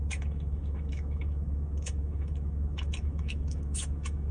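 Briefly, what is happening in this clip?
A person chewing barbecue rib meat close to the microphone, with scattered wet mouth clicks and smacks over a steady low hum.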